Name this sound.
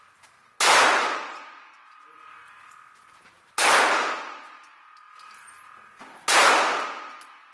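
pistol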